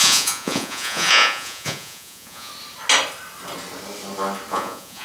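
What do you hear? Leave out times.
Steel sawmill track sections made of 3-by-3 angle iron clanking and scraping as they are tipped over and shifted.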